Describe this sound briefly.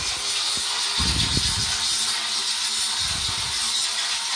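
Royal Venton New Coronet low-level cistern flushed by its lever.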